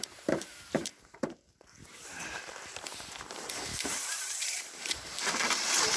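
Footsteps on snow, about two steps a second. After a brief drop-out about one and a half seconds in, a steady rustling hiss on the microphone takes over, growing louder towards the end.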